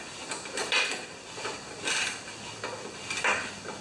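Irregular metal clicks and clinks of a socket wrench and hand tools working on a small Tecumseh engine's carburetor float bowl, the sharpest about a second in and again near the end.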